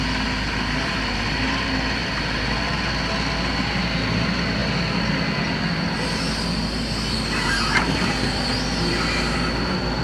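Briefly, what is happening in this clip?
Excavator's diesel engine running steadily under work, with a thin high whine held throughout.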